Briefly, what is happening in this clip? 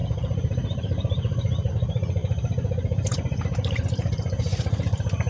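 A steady low engine drone.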